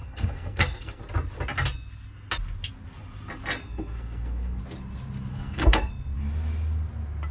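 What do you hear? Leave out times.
Ratchet wrench clicking in quick runs as it backs off a freed leaf-spring U-bolt nut, with scattered metal clinks and a steady low hum underneath.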